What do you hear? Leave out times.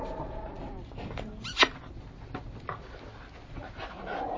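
Andalusian podenco dogs.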